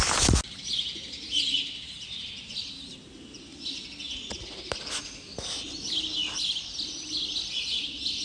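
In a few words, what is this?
bird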